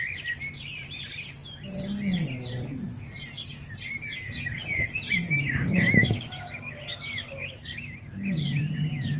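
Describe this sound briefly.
Many songbirds chirping and singing at once in a continuous chorus of quick high chirps.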